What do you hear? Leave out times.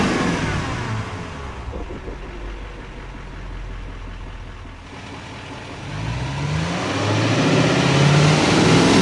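Chevrolet Silverado 2500HD's Duramax 6.6-litre turbo-diesel V8 revved while standing still, heard at the exhaust. Engine speed rises and falls several times.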